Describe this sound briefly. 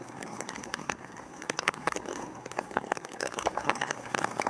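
Heavy rain striking a motorcycle-mounted camera in dense, rapid ticks, over steady wind and road-spray noise from a Yamaha YZF600R Thundercat riding on a wet motorway.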